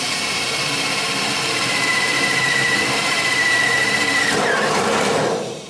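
Electric drill with a 3/8-inch bit boring through sheet-metal furnace panel, the motor running steadily under load. A high steady whine rises out of it about two seconds in and fades near the end as the drill runs down and stops, with the hole through.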